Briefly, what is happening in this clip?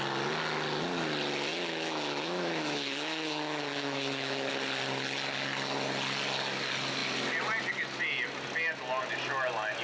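Unlimited racing hydroplanes with piston aircraft engines running at speed, a loud steady drone that rises and falls slightly as the boats pass.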